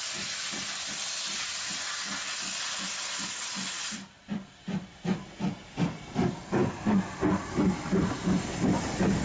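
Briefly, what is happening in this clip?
Steam locomotive working a train past at close range.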